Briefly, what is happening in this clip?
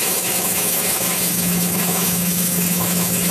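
Pressure cooker heating on a lit gas burner, giving a steady hiss over a constant low hum, with faint scattered ticks.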